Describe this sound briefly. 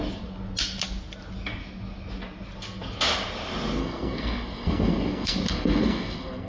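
Handling noise of network cable wires being worked into a plastic RJ45 keystone jack, rustling.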